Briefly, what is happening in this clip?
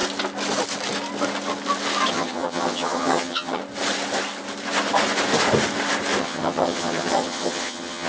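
Chickens clucking and calling, many at once, over a steady low hum.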